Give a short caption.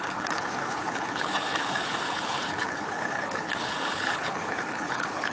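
Steady wind rushing over the microphone on an exposed ridge, with a few sharp clicks over it.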